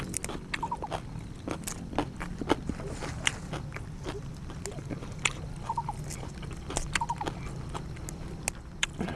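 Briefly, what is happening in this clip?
A person biting and chewing raw leaves and stalks close to the microphone: irregular crisp crunches and wet chewing, over a steady low hum.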